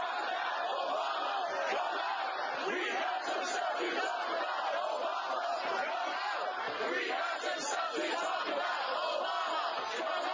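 Large crowd of protesters shouting and chanting together, a dense, steady mass of many voices at once.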